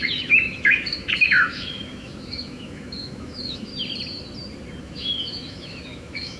Ayn Hamran, Dhofar, Oman - birds at sunrise
small part of the dawn chorus in Ayn Hamran.
عمان, 14 January 2014